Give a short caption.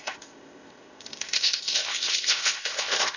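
A stack of trading cards being shuffled by hand, the cards sliding and slapping against each other in two long crackly stretches.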